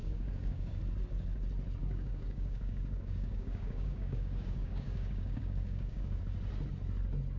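A passenger boat's engine running steadily under way, a constant low drone, with water washing along the hull.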